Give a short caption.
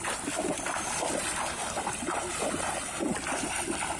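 Shallow water splashing and sloshing around legs wading through a flooded rice paddy, in irregular splashes.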